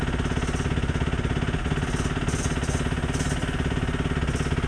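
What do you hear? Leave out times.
Motocross bike engine idling steadily, with light clicks now and then.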